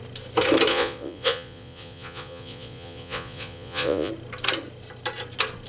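Irregular metallic clicks and clinks of a wrench working on the nut of a swivel wheel caster as the caster is fastened back onto a stool's base, with a few louder clanks about half a second in and around four and a half seconds in.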